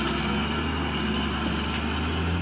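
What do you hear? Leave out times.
Engine of a truck loaded high with sugarcane running steadily as it creeps along a dirt track.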